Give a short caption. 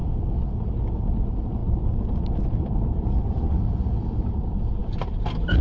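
Car interior heard through a dashcam.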